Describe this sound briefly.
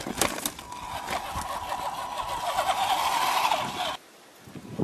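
Axial SCX10 RC crawler's electric motor and gearbox whining under load.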